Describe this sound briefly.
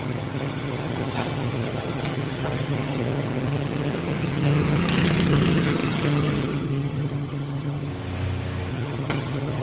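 Chess pieces being set down and a chess clock being pressed, heard as short sharp clicks now and then over a steady machine hum.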